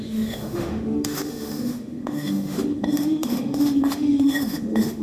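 Kitchenware clinking and tapping: a quick, irregular run of light clicks from utensils against glass and dishes, denser in the second half, over a low steady hum.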